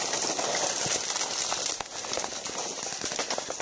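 Crackling rustle of leaves and brush with irregular sharp snaps and clicks as someone pushes through undergrowth.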